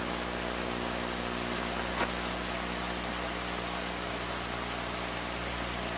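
Steady outdoor background: an even hiss with a low, constant hum under it, and a single faint click about two seconds in.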